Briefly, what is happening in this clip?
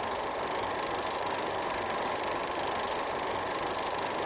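16mm film projector running, a steady, unbroken mechanical noise.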